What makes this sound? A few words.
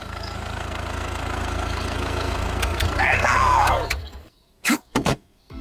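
tractor engine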